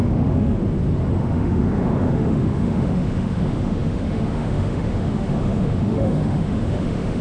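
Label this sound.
wind and wake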